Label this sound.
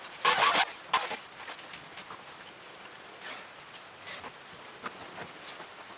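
power drill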